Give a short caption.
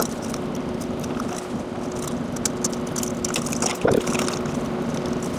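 Small clicks and light rattles of hands handling thin wires and a clear plastic dome.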